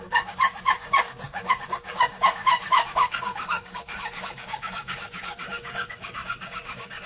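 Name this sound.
hacksaw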